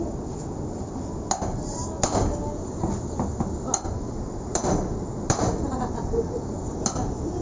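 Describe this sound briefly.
Hammer blows on a steel pry bar, working nails loose from old rusty corrugated iron roof sheets: sharp metallic knocks at irregular intervals, about ten in all.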